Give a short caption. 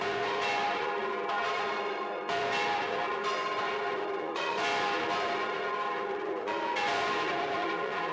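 Several bells from the ring of four Causard-cast bells (notes F, A-flat, B-flat, C) swing and ring together at close range inside the belfry. Their clapper strokes overlap at irregular intervals, keeping up a continuous loud peal.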